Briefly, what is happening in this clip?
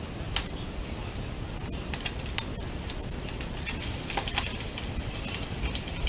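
Scrambled egg frying in a nonstick frying pan.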